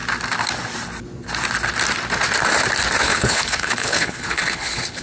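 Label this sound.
paper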